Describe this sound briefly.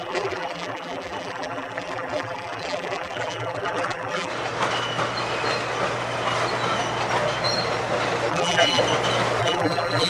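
Electric multiple-unit suburban train passing close by, wheels clicking over rail joints with high, shifting squeals from the wheels.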